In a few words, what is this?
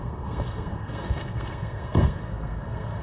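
knock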